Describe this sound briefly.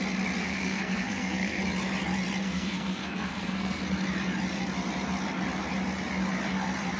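A machine engine running steadily, a constant hum over an even noise.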